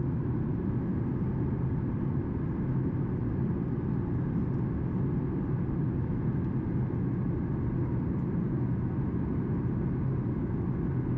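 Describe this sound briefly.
Steady cabin noise inside a Boeing 737 MAX 8 airliner on descent for landing: a constant rush of airflow mixed with the drone of its CFM LEAP-1B turbofan engines, over a low steady hum.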